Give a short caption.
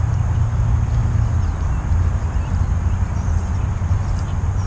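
Outdoor background noise: a steady low rumble under a soft hiss, with a few faint light ticks and no distinct loud event.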